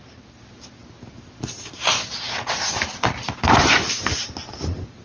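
A page of a large picture book being turned by hand: paper rustling for about three seconds, with one sharper flap of the page a little past the middle.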